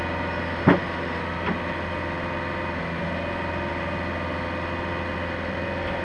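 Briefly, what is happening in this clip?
Bobcat Toolcat 5600 utility vehicle's diesel engine running steadily while it drives up and lifts a log onto a log wagon.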